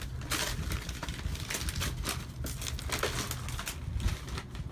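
Wrapping paper crinkling and rustling in irregular bursts as a present is unwrapped by hand and the box inside is pulled out.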